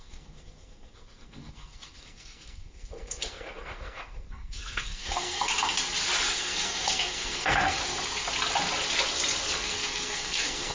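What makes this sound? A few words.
water tap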